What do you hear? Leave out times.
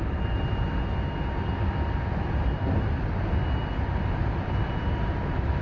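JR West suburban electric train running at speed, heard from the driver's cab: a steady rumble of wheels on rails, with a whine that climbs slowly in pitch.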